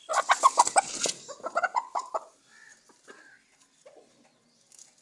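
Chicken squawking: a rapid run of loud calls for about two seconds, then a few quieter clucks. The bird is being held while its tied wing feathers are freed.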